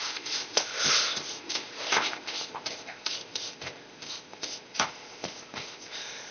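Metal spoon scooping and spreading coarse salt over mullet roe in a plastic tub, salting it further for curing: irregular crunching of salt grains with light clicks and scrapes of the spoon.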